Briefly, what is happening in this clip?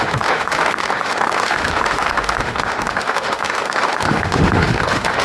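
A crowd applauding, with sharp individual claps close by.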